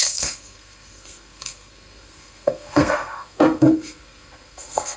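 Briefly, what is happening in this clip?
Cardboard packaging being handled by hand: the box and its paper-pulp insert scraping and rustling, with scattered small taps and clicks as the plastic AirPods charging case is taken out and set down on the table. The sounds come irregularly, in short clusters.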